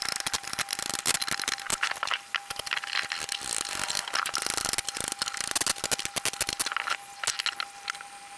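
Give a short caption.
Flat-pack particleboard TV board being put together by hand: scattered clicks, taps and scraping as panels and fittings are handled and pushed into place.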